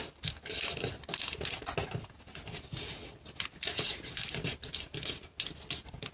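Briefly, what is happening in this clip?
A sheet of origami paper being folded and creased by hand: irregular crinkling and rustling, with sharp crackles as folds are pressed flat.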